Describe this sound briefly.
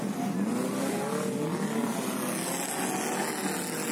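Off-road 4x4 engines revving hard while working through mud, the pitch swinging up and down again and again.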